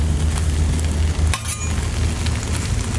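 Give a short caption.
Deli turkey sizzling on a flat-top griddle while a metal spatula scrapes and pushes it around.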